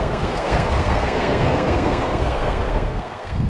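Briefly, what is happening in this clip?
Wind buffeting the microphone, over small waves washing against shoreline rocks.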